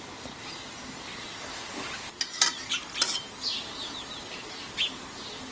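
Kitchenware clinking a few times, sharp knocks near the middle, with small birds chirping now and then.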